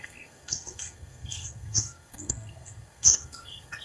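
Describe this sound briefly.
Sounds of eating raw oysters: irregular small clicks and scrapes of a metal fork against oyster shells and a sauce bowl, mixed with brief wet mouth sounds.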